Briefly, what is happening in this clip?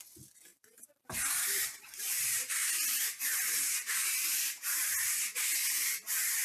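Sticky lint roller rolled back and forth over a fabric mat, its tape peeling off the surface in crackly strokes. A few scattered strokes come first.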